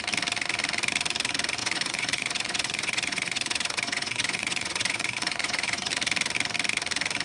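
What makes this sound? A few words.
solenoid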